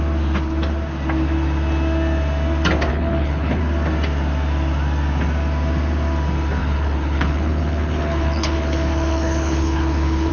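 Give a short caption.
Excavator's diesel engine running steadily under work, with scattered knocks and clanks of the bucket and frozen chunks of soil being dug and dropped.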